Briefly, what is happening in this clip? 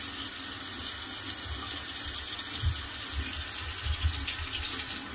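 Bathroom sink tap left running, a steady rush of water into the basin.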